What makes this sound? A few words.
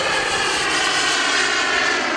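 model jet engine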